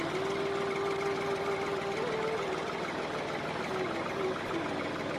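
Tractor engine idling steadily with a knocking rhythm; its drone steps up in pitch about half a second in and sinks back in the last couple of seconds.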